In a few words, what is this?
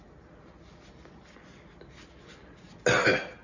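cough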